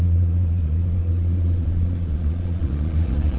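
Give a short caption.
Cabin sound of a 1999 Ford Taurus pulling away from a standstill.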